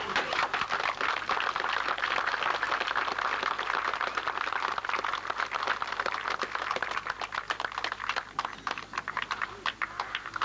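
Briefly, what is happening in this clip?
Crowd applauding.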